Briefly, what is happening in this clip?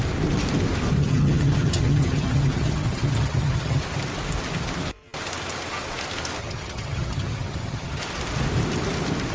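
Steady rain with two long rolls of thunder.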